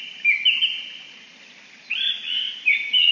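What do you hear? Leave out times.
A songbird singing.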